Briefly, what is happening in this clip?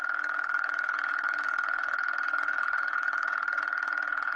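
A steady, loud high whine with a weaker lower hum and a faint, evenly repeating low pulse beneath it, unchanging with no separate events.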